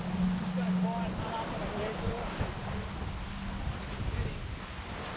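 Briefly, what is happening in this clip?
Wind buffeting the microphone and water rushing and splashing along the hull of a Fareast 28R sailboat surging downwind under spinnaker, with a steady low hum that comes and goes.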